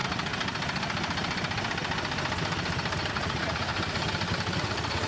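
Farm tractor's diesel engine running steadily at an even speed, heard close up.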